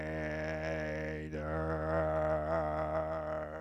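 Time-stretched sample playing from the Reason NN-XT sampler: a sustained, voice-like drone held on one low pitch. Its vowel colour shifts about one and a half seconds in, and it cuts off abruptly near the end.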